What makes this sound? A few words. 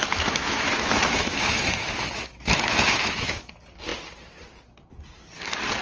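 newspaper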